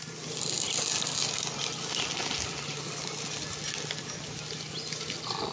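A plastic bottle cap being twisted off, with a scratchy rasp about half a second in and a few light clicks, over a faint low steady hum. Near the end a steady mid-pitched sound begins.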